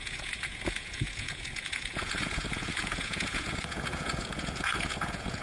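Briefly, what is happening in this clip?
Underwater ambience picked up through a camera housing.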